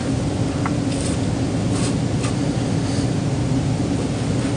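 Feeding tongs scraping and poking through dry coconut-fibre substrate: a few brief, light scratches and ticks over a low steady hum.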